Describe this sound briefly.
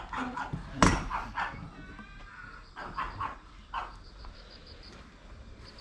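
A dog barking several short times.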